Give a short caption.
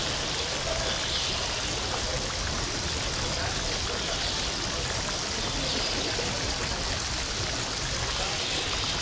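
Steady rushing noise of running water, with faint voices in the background.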